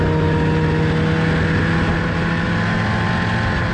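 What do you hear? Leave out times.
Older Arctic Cat ZR 600 snowmobile's two-stroke engine running at a steady cruise while towing an enclosed passenger sled.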